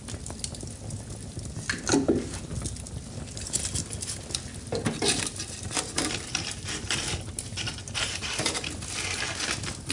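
A dog sled team approaching over snow: a steady patter of paws and runners with many small clicks and a low rumble, and a few faint calls.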